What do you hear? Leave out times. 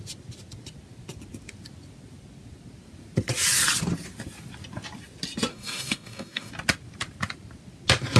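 A paper CD booklet being unfolded and handled, with several bursts of paper rustling and sliding.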